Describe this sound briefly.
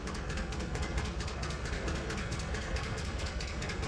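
EMD G12 diesel-electric locomotive's two-stroke V12 567 engine idling loudly with a fast, uneven, Harley-Davidson-like beat.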